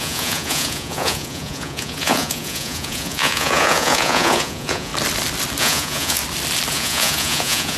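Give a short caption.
Bubble wrap and foam packing crinkling and rustling as it is unwrapped by hand, with a few sharper crackles.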